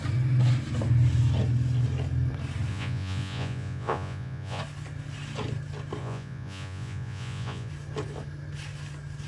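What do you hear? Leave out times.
Hands and utensils working bread dough.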